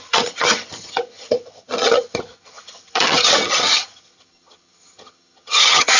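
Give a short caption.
A thin sheet of board being handled on a wooden worktop: a run of light knocks and taps.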